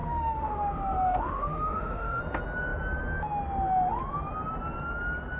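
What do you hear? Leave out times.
Police car siren sounding a slow rising-and-falling wail.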